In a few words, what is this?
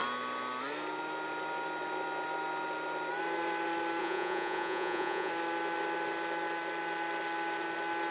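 machine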